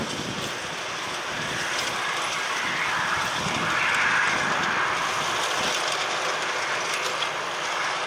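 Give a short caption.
Distant, steady roar of a Boeing 737-800's CFM56-7B jet engines on final approach.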